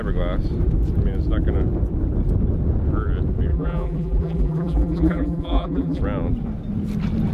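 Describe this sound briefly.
Wind rumbling on the microphone, with faint voices underneath.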